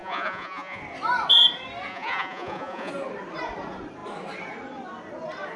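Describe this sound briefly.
Girls and women shouting and chattering during a small-sided football game in a netted turf arena.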